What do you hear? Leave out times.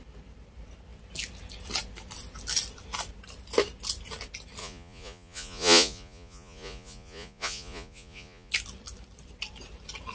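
Close-up eating sounds: hands pulling apart beef crispy pata in a foil tray, with chewing, as a run of irregular clicks and crackles and a few louder crunches.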